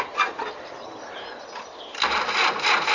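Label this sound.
tractor engine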